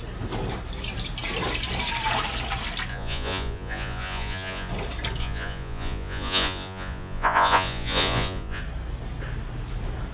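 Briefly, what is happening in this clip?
Coconut milk.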